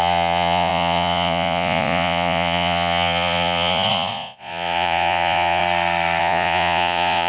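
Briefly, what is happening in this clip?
Two-stroke chainsaw cutting medang wood.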